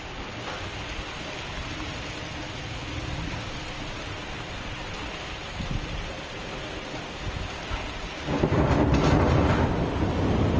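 Steady rain of a strong thunderstorm, with a loud low rumble of thunder breaking in about eight and a half seconds in.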